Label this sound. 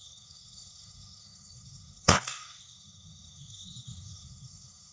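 air rifle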